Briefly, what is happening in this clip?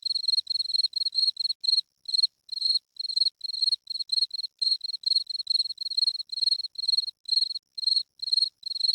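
Crickets chirping at night: a steady run of regular, evenly spaced, high-pitched chirps.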